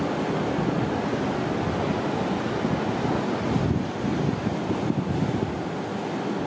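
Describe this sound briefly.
Surf breaking on a sandy beach: a steady wash of waves.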